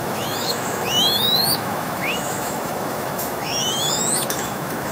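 Mourning dove squab, about three and a half weeks old, giving faint high squeaky begging calls while being bottle-fed: quick rising whistles in about four short clusters.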